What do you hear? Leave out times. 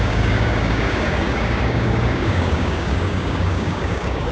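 A construction vehicle's engine runs steadily.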